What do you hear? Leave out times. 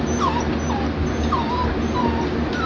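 German Shorthaired Pointer puppies whimpering.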